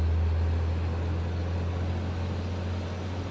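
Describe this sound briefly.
Isuzu Giga FVZ 285PS truck's diesel engine running on the move, heard inside the cab over road noise, with a steady low drone.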